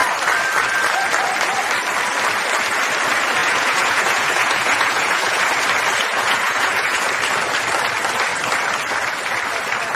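Applause from a crowd: dense, steady clapping that dies away near the end.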